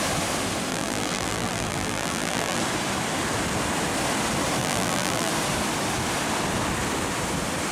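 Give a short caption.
Shallow surf washing in over sand and rocks at the water's edge.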